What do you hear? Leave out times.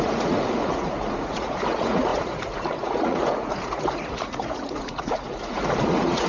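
Small waves breaking and washing up a sandy shore.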